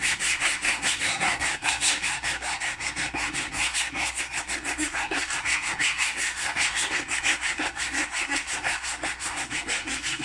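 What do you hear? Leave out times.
Hand file scraping back and forth over the welded seam of a 3D-printed plastic IOM model yacht hull, fast continuous strokes smoothing the joint between the printed sections.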